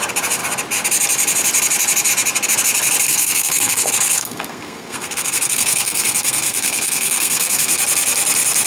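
Marker tip scratching across paper in quick back-and-forth hatching strokes, several a second, as dark shading is filled in. It stops for a moment about halfway through, then carries on in the same way.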